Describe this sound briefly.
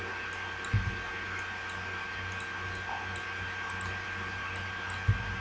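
Three dull knocks of computer mouse and keyboard use (clicks and key presses while typing values into a software dialog), carried through the desk to the microphone, over a steady electrical hum and a faint high whine.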